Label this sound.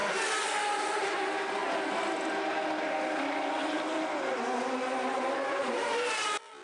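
race car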